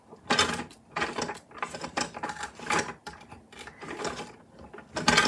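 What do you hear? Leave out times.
Plastic Melissa & Doug toy smoothie blender being worked with a hand pressed on its lid: repeated short bursts of ratcheting, gear-like whirring and clicking as the toy blades spin the play fruit.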